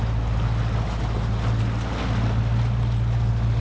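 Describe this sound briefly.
A fishing boat's engine running steadily at trolling speed, a low even hum, over the wash of water and wind.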